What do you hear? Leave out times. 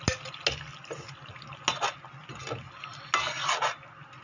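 A steel spoon scraping and clinking against a steel bowl and cooking pot as marinated soya chaap pieces are scraped into thick masala gravy and stirred.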